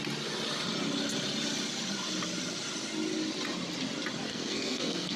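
Several sharp metallic clicks and taps of hand tools on the starter motor and its mountings during refitting, over a steady background hum.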